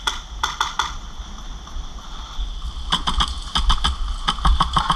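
Scattered sharp clicks of airsoft fire: a few about a second in, then a quicker, irregular run of them from about three seconds in.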